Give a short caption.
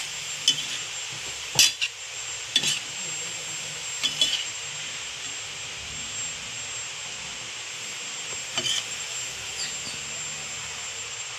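Sliced bitter gourd (ampalaya) and egg sizzling in a stainless steel pan.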